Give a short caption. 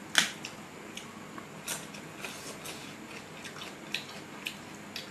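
Close-up eating sounds: irregular wet clicks and smacks of chewing rice and mixing it by hand.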